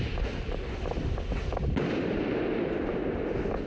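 Airsoft gunfire: a string of sharp, irregular pops, with one louder crack about two seconds in.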